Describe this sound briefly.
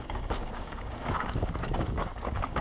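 Downhill mountain bike (Trek Session) riding over a root-covered trail: a rapid, irregular clatter of knocks and rattles from the tyres and frame hitting roots, over a steady low rumble.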